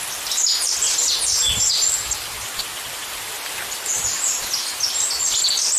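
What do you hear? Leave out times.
Rural outdoor ambience: small birds chirping and twittering in bouts, with the rustle of leafy plants and a few soft footfalls as someone walks through a field after dogs.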